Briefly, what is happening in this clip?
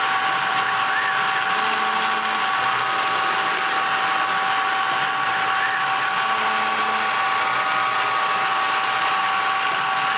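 Microkinetics CNC lathe single-point cutting a thread in stainless steel, with the spindle running and a steady two-note whine.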